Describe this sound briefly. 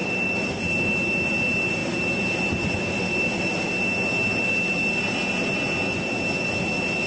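Aircraft jet engine running steadily: an even rumble with a constant high whine over it.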